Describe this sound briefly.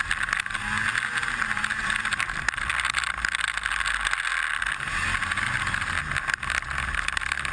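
Snowmobile engine running under way, its pitch rising and falling over and over as the throttle is worked, with a constant rattle over it and a few sharp knocks.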